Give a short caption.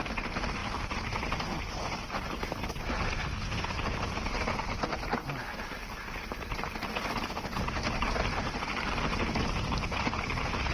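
Wind rushing over the microphone as a Trek Remedy 7 full-suspension mountain bike is ridden down a rough trail, with tyre noise and frequent knocks and rattles from the bike over bumps.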